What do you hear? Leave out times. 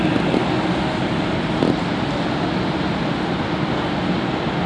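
Steady indoor velodrome ambience during a track race: a constant hum under a haze of crowd murmur and faint voices.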